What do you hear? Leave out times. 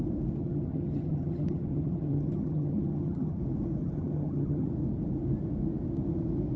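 Steady low rumble inside the passenger cabin of a Boeing 737-800 in flight: the CFM56 turbofan engines and the airflow over the fuselage, even and unchanging.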